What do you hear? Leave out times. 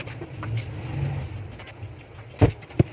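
Plastic mailer bag and bubble wrap rustling and crinkling as a parcel is unpacked by hand. Several sharp clicks and knocks come through it.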